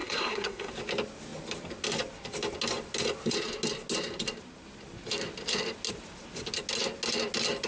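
A steel nut spun by hand along the threaded end of a steel shaft, clicking and rattling on the threads in short, irregular bursts.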